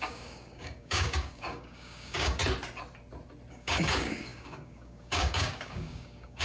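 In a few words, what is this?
woodworking hand tool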